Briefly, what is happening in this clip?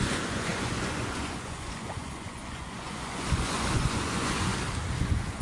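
Small waves washing onto a lake shore, the surf swelling and easing, with wind buffeting the microphone as a low rumble.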